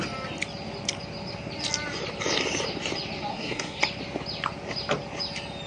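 Mouth sounds of someone eating with her fingers: chewing and lip-smacking, with short sharp clicks, the loudest just after the start. Birds chirp repeatedly in the background.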